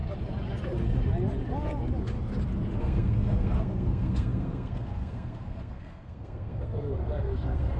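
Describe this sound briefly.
Chatter of a group of people, with a steady low rumble of an idling boat engine underneath.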